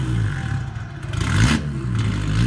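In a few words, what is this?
car engine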